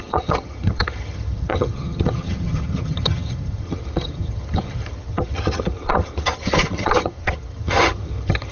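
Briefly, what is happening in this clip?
Hands patting and pressing flatbread dough on a round wooden board, with scattered light taps and knocks of the board and a wooden rolling stick against a wooden table.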